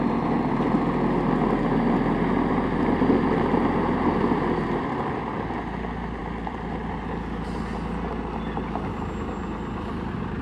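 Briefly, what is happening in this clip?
Diesel engine of a 1986 Peterbilt 310 front-load garbage truck running steadily.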